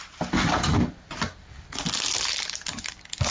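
Clear plastic bag crinkling as a bagged radio antenna is handled and lifted out of a cardboard box. Scattered short rustles at first, turning into denser, louder crinkling in the last second or so.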